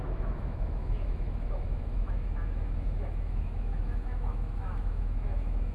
Tamsui Line, Taipei - Walking beneath the track
Walking beneath the track, from Minzu W. Rd. to Yuanshan Station, Binaural recordings, Zoom H4n+ Soundman OKM II
Taipei City, Taiwan, 20 January 2014